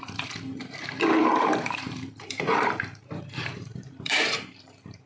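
A steel spoon stirring rice, vegetables and water in a pressure cooker: a few wet, sloshing swishes, one stroke after another.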